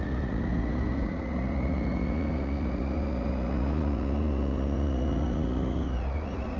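Triumph Tiger 800's 800 cc inline three-cylinder engine pulling under acceleration, its exhaust note rising slowly for about six seconds; it dips briefly as the rider shifts up a gear, then climbs again.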